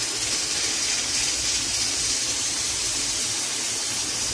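Steady hiss of a green-sauce stew simmering in a clay cazuela on a gas burner.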